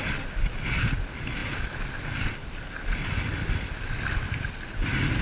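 Wind buffeting the microphone, with irregular small splashes of shallow water at the shoreline.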